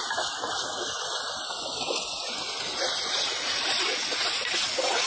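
Wooden spatula stirring chili sauce in a pan, faint: soft scrapes and small crackles over a light hiss.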